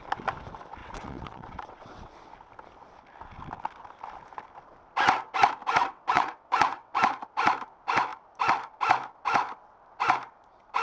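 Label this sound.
footsteps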